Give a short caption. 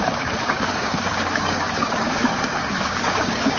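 Small shallow stream spilling over a low step into a pebbly pool, making a steady rush of running water.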